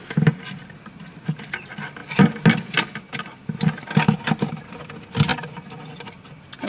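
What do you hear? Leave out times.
Handling noise from taking the Tiko 3D printer apart: irregular clicks, taps and knocks as the plastic parts and the ring-shaped control board inside its housing are moved by hand.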